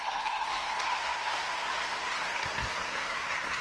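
Audience applause at the end of a gymnastics routine, with one high held tone over it for about the first three seconds.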